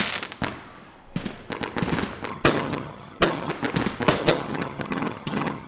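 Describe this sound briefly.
Consumer fireworks going off.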